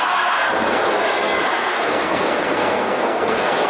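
A wrestler is slammed onto the wrestling ring, giving a heavy thud about a second in, then a few lighter impacts. Crowd voices run underneath.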